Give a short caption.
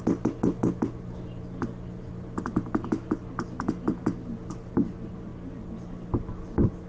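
Typing on a computer keyboard: a quick run of about a dozen key clicks.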